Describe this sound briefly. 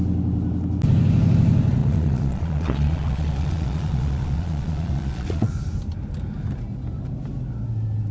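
Straight-piped 5.7-litre Hemi V8 of a 2013 Chrysler 300C (gutted cats, no resonators, no mufflers), heard inside the cabin: a steady low exhaust rumble as the car slows.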